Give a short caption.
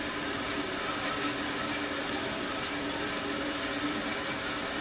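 Hampton Bay BHDH2500AS1 dehumidifier running steadily: its fan and reciprocating compressor make a low hum over an even hiss, with a thin high whine throughout.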